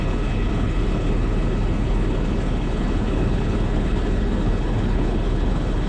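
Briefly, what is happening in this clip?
Helicopter in flight, heard from inside the cabin: a steady, loud drone with a few thin, steady high-pitched whines over it.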